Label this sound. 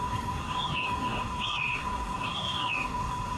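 goshawk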